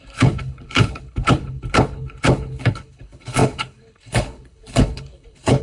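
Kitchen knife chopping green chili peppers on a cutting board: about nine sharp knocks, roughly one every half second, with a brief pause around the middle.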